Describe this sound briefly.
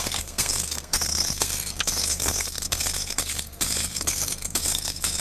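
Glass bottles being smashed in a bin by repeated jabs of a hand-held metal tool.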